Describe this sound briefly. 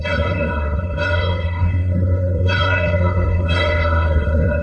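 A church bell ringing.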